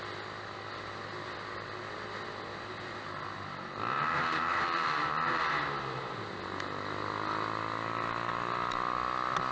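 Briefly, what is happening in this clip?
2011 Yamaha YBR125's single-cylinder four-stroke engine through a Lextek stubby aftermarket exhaust, heard from the rider's seat.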